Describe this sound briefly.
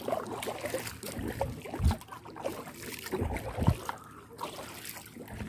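Kayak being paddled across calm water: irregular paddle swishes and splashes with dripping water, and a few low thumps.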